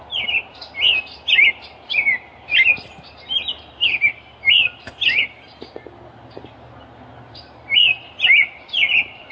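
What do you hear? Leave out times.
American robin singing.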